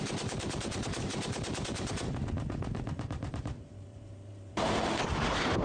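Towed anti-aircraft cannon firing a long burst of rapid, evenly spaced shots that stops a little over halfway through. Near the end a loud, dense blast of noise sets in.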